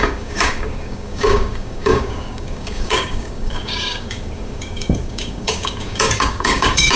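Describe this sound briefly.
Light knocks and clinks of a racking cane and clear vinyl tubing being handled against a plastic bottling bucket and glass wine bottles while a siphon is set up for racking. A dozen or so scattered knocks.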